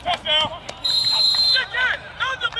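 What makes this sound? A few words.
whistle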